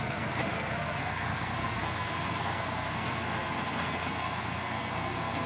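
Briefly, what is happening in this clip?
Farm tractor's diesel engine running steadily at idle.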